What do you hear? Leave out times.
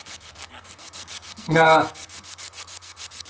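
Spirit box sweeping through radio stations.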